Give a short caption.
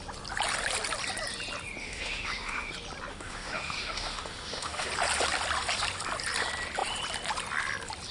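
Mallard ducks quacking in several bouts.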